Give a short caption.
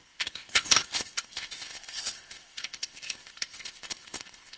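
Sped-up workshop sounds of a sheet-steel blast cabinet being bolted together: a rapid run of clicks, ticks and rattles from bolts, wrenches and steel panels.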